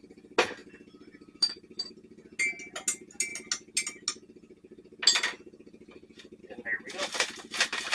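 A spoon stirring coffee in a ceramic mug, clinking against its sides in a quick run of taps, with a few single clinks before it and one louder clink after. A rustle near the end, over a steady low hum.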